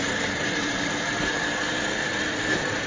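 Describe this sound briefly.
RC crawler's 550 electric motor and transmission whining as it drives over rocky ground, the pitch shifting with the throttle.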